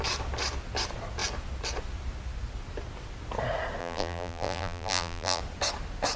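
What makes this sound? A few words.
ratchet wrench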